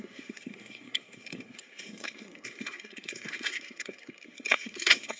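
Steel chain rattling and clinking as it is unhooked and handled, with the sharpest clinks near the end.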